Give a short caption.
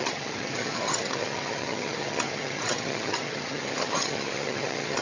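A rotary telephone being dialed: about a dozen sharp mechanical clicks at uneven intervals, a few coming in quick clusters.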